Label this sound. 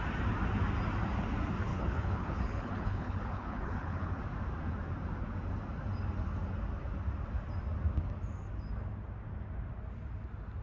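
traffic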